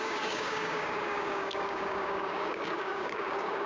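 Fat-tyre e-bike ridden fast on asphalt: steady wind and tyre noise with a whine that sinks slowly in pitch. It cuts off just before the end.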